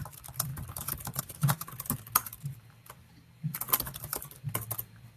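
Typing on a computer keyboard: quick, irregular key clicks with a short pause about halfway through, over a faint low hum.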